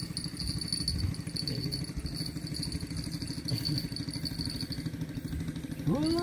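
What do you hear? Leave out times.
Fishing reel being cranked fast while a hooked river fish is played in, a steady rapid rattle.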